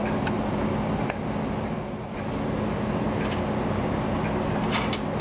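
A steady background hum with a low drone, and a few light clicks scattered through, closer together near the end, as small airsoft pistol parts are picked up and set down on a wooden tabletop.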